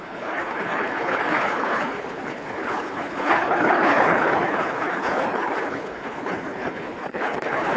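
Sea surf washing over and around rocks, swelling and ebbing, louder near the end.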